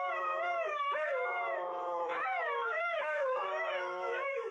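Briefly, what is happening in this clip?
Several Siberian Huskies howling together, long wavering howls overlapping one another.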